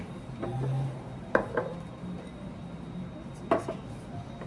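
Dishes and tableware knocking against a table: a couple of sharp clinks about one and a half seconds in, and another near four seconds.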